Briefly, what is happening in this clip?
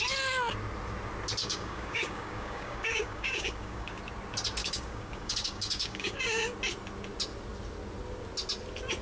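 Domestic cat chattering at birds through a window: stretches of rapid, hissy chatter broken by short gaps, with a few brief chirping meows.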